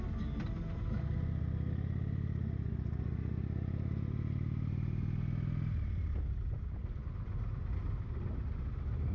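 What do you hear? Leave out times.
A motorcycle engine running under way.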